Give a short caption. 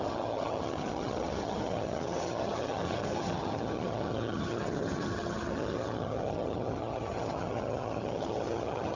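Kobalt 80V battery electric self-propelled lawn mower running while cutting grass: a steady motor-and-blade hum with a thin high whine over it.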